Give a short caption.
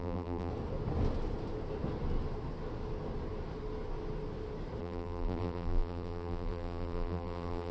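British Rail Class 317/7 electric multiple unit with nose-suspended traction motors running at speed, with continuous rumble and wheel-on-rail noise.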